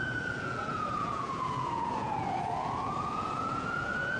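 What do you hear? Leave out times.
Emergency vehicle siren on a slow wail.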